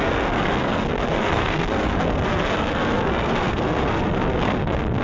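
Loud, steady wind noise on the microphone of a mountain bike coasting downhill, mixed with the rumble of its tyres on loose gravel.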